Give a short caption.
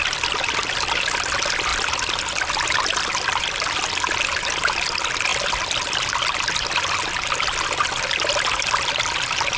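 Small woodland stream running over stones and leaf litter.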